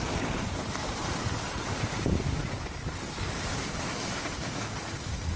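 Steady rushing noise of skiing downhill: wind over the microphone mixed with skis sliding over groomed snow.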